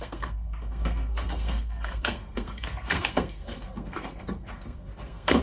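Cardboard box and packaging being handled and opened: scattered light clicks and rustles, with a few sharper knocks in the second half.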